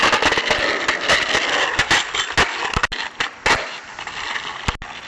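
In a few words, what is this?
skateboard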